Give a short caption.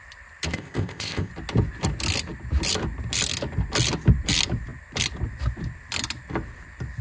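Socket ratchet clicking in irregular short bursts while the rear strut top-mount nuts are snugged down.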